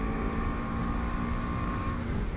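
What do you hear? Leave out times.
BMW G 310 GS's 313 cc single-cylinder engine running steadily at highway cruising speed, about 110 km/h and around 6500 rpm, with a steady pitch that drifts slightly with the throttle. Heavy wind rumble on the microphone underneath.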